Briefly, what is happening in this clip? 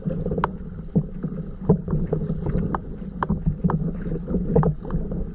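Water splashing and lapping against a moving stand-up paddleboard, a constant irregular patter of small splashes, with wind rumbling on the microphone.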